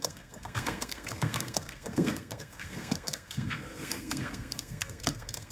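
Rapid, irregular typing on a keyboard: a dense run of key clicks, as a police interview record is typed up.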